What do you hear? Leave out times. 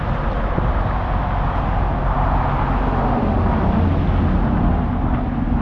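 Steady outdoor car-lot noise with a low vehicle rumble.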